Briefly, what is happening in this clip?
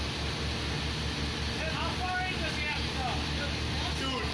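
Aerial ladder fire truck's engine running steadily while the ladder is worked, a continuous hum with a few faint clicks.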